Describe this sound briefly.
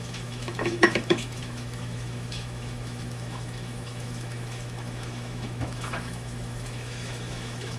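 A metal spoon clinking and knocking against glass jars and an enamel flour pot as sourdough starter is fed with flour, heard as scattered sharp clinks over a steady low hum.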